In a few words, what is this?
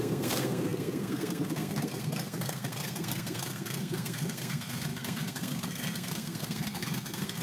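car engine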